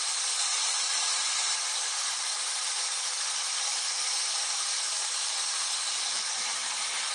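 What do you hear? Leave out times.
CNC router spindle running with a red router bit cutting a relief carving into wood: a steady high whine with the hiss of cutting.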